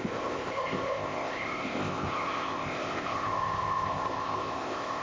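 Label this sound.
container ship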